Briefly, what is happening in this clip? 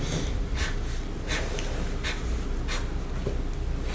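Pen or marker drawing on paper.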